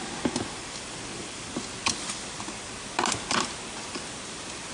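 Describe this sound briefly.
Sharp plastic clicks and snaps from the case of a Sony TCD-D3 DAT Walkman being worked open, its lid released from the internal claw. About seven separate clicks.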